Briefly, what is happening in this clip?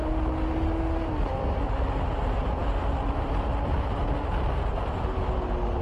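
Motorcycle engine and exhaust under way.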